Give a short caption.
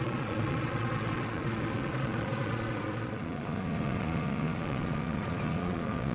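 Diesel farm tractor engines working hard under load as they drag a tractor-pulling sled, a steady heavy drone throughout.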